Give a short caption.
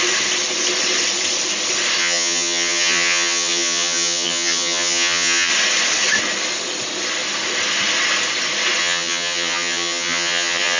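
Bathroom sink tap running steadily, water pouring into the basin.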